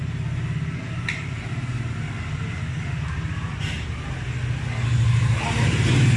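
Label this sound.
car engine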